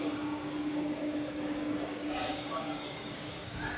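Rotary kiln running: a steady mechanical noise of the turning shell, riding ring and support roller, with a steady hum under it.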